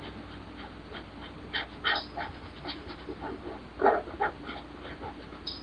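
Felt-tip marker rubbing on paper as an area is coloured in: faint, quick, irregular strokes, the loudest about four seconds in.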